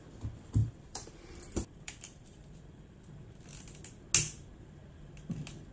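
Pocket flint lighter struck to melt and fuse the ends of a macrame cord: a sharp strike about four seconds in is the loudest sound, after a few softer clicks and rustles of cord being handled.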